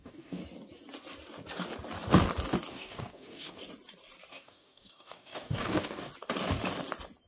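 Irish terrier puppies scrambling on and around a nylon pop-up cat tunnel: irregular rustling and crinkling of the fabric mixed with scuffling paws, loudest about two seconds in, then falling quiet near the end.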